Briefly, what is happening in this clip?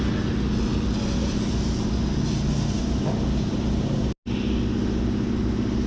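Pressure washer spraying water against a truck's cab and chassis over the steady hum of its pump motor.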